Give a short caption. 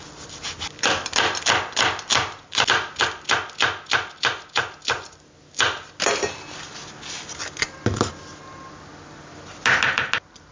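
Kitchen knife chopping on a plastic cutting board.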